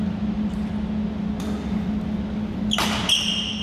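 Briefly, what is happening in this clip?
Badminton rally.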